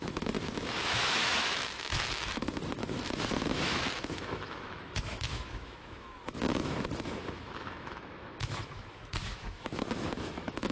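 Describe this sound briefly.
Aerial fireworks shells bursting in quick succession.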